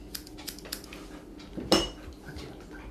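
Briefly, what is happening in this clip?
Grooming scissors snipping through an Airedale Terrier's wiry coat.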